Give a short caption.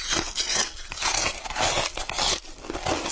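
Close-miked crunching and chewing of ice: a dense, steady run of sharp cracks as the ice breaks between the teeth.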